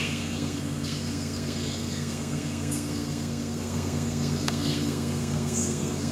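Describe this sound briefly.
Scattered short, high bird chirps, many falling in pitch, over a steady high insect drone, in tropical forest. A steady low mechanical hum runs underneath and is the loudest part.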